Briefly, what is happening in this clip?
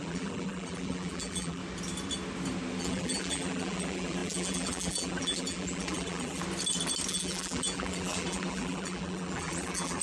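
Puppies and a dog scuffling in play, with light metallic jingling and clinking in bursts now and then, over a steady low mechanical hum.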